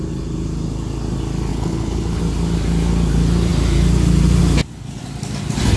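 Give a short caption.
A vehicle engine drones low and grows louder as it approaches.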